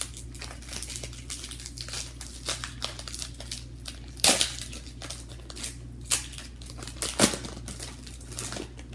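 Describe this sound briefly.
Shiny foil wrapper of a football trading-card pack being torn open and crinkled in the hands.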